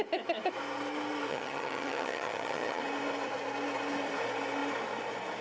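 One-touch super-automatic espresso machine starting a cafe latte cycle, its built-in grinder running steadily as it grinds the beans.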